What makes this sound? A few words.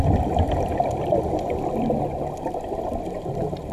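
scuba bubbles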